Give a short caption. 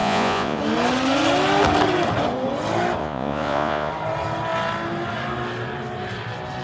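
Two drift cars in a tandem run, their engines revving up and down hard as they slide sideways, with tyres squealing under a steady hiss.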